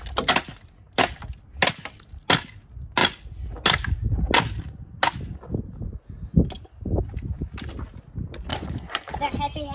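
A hatchet chopping into a plastic Bissell steam mop on the ground: about nine sharp blows, evenly spaced about two-thirds of a second apart. After them come fainter, irregular knocks and clatter as the broken pieces are moved.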